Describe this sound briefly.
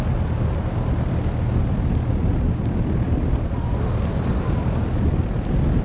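Cessna 172's piston engine and propeller running at reduced power on final approach, a steady low drone with airflow noise.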